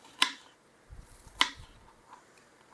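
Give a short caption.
Kitchen knife slicing strawberries on a plastic cutting board.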